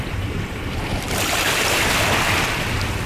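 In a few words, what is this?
waves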